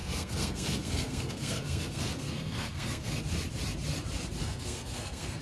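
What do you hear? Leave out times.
Rotating foam-cloth brushes of a WashTec SoftCare Prevo rollover car wash scrubbing the car, heard from inside the cabin.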